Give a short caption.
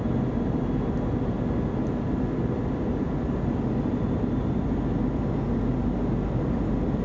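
Airbus A319 cabin noise on descent: a steady rush of jet engine and airflow, with an even hum under it.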